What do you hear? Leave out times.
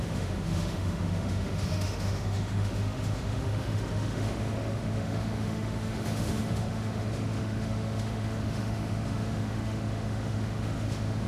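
Scania DC9 nine-litre six-cylinder diesel of a Scania K94UB bus with ZF automatic gearbox, heard from inside the cabin, running steadily under way.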